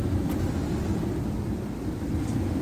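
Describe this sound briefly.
PKP Intercity EU07 electric locomotive hauling a passenger train, approaching and running in along the platform, its rumble growing steadily louder as it nears.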